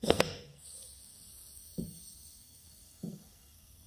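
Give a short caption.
Handling noise as a rubber CV joint boot is stretched over a plastic boot-expander tool.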